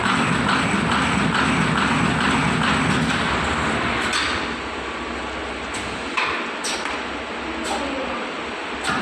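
Playing-card cutting and collating machine running with a dense mechanical clatter, heavier for the first four seconds and again near the end, with a few sharp knocks in the quieter stretch between.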